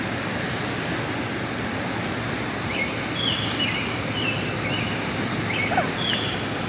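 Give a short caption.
Steady outdoor background noise with a bird calling in short, high chirps, in groups that recur several times. One or two faint clicks come from plastic action-figure parts being handled.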